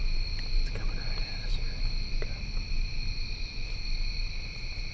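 Evening insect chorus in hardwood woods: a steady, continuous high-pitched drone at two pitches, with a low rumble underneath and a few faint clicks.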